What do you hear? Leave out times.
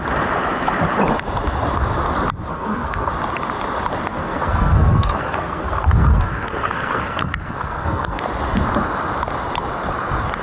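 Fast floodwater rushing around a plastic kayak as it is carried downstream.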